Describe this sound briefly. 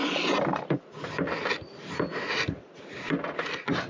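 Chef's knife chopping potatoes on a wooden cutting board.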